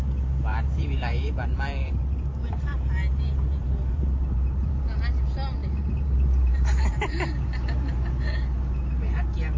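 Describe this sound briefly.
Car driving along a paved highway, heard from inside the cabin: a steady low drone of engine and road noise.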